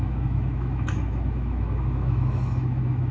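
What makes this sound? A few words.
appliance hum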